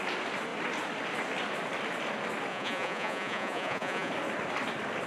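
Congregation's steady, indistinct crowd noise: many people praying aloud at once, with clapping mixed in and no single voice standing out.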